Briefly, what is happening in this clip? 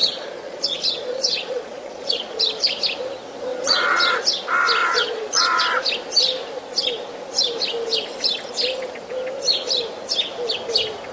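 Birds chirping.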